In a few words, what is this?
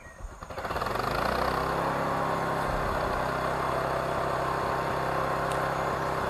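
sawmill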